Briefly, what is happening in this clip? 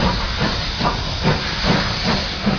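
Two steam locomotives, Southern U class 2-6-0 31806 and rebuilt West Country Pacific 34028 Eddystone, moving slowly past at the head of a train, hissing steam.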